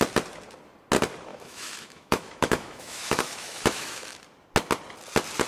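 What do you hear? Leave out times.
Consumer ground fireworks going off: a hissing spray of sparks broken by many sharp, irregular pops and crackles.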